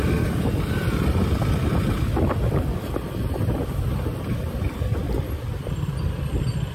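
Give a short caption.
Yamaha FZ single-cylinder motorcycle engine running as the bike rides through town traffic, with a steady low rumble.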